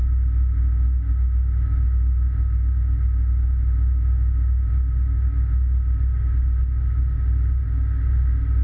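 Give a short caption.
Aventura amphibious aircraft's engine and propeller running steadily as it taxis on the water, a loud even hum with a steady higher whine, over water rushing past the hull.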